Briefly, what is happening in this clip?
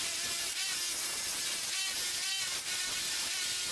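Bülle bench polisher running while a small metal plate is pressed against its buffing wheel. Its whine wavers in pitch as the pressure on the wheel changes.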